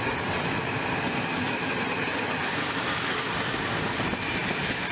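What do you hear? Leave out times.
A train of old red DSB passenger coaches rolling past, steady and loud, with its wheels clattering on the rails.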